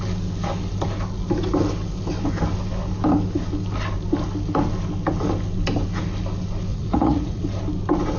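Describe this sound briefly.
Wooden spatula stirring and scraping pepper chicken in a non-stick frying pan, with irregular scrapes and taps over a quiet sizzle of the nearly dry masala.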